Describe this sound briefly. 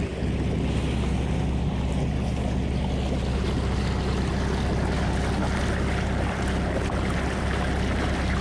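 Water rushing and splashing along the hull of a small sailing boat under way, over a steady low drone.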